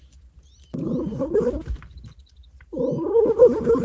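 Small dog growling in play as it bites and shakes a cloth toy: two growls, the second a little longer.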